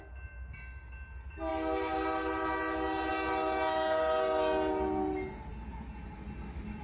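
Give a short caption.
Union Pacific diesel locomotive's air horn sounding a chord.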